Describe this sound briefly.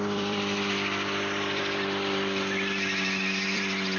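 Car drifting.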